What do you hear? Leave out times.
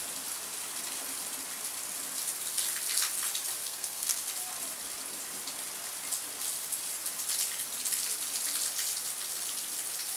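Heavy rain falling steadily: a dense hiss of drops, with scattered sharper drop hits standing out now and then.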